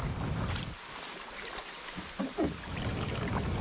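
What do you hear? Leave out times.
Canoe paddle strokes pulling through lake water, with drips and splashes off the blade.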